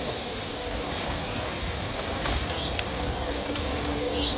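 Juvenile chiffchaff calling: two faint, short, rising call notes about two seconds apart, with thin, higher, falling notes between them over a low outdoor noise.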